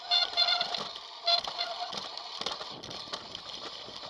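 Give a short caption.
Mountain bike rattling and rumbling as it descends a dirt forest trail, with wind and tyre noise on the rider's camera.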